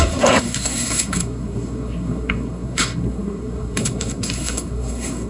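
A foam bowl set down on a kitchen scale with a couple of soft knocks, then a sharp click and a few light clicks and taps as powdered pudding mix is added to the bowl.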